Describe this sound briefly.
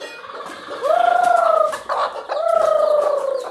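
Chickens calling.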